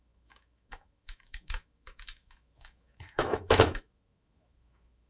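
Handling noises from fabric pieces and a small pressing iron: a run of light clicks and taps, then a short louder rustle about three seconds in.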